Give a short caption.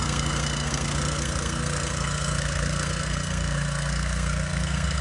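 Small petrol engine of a walk-behind rotary tiller running steadily under load as its tines churn the soil.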